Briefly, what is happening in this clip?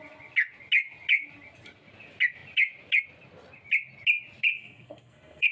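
Yellow-vented bulbul giving its sharp, repeated 'cuk cuk' calls. The short notes come in quick runs of three to five, each note dropping slightly in pitch, with brief pauses between runs.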